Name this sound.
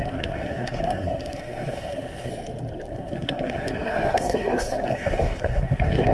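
underwater noise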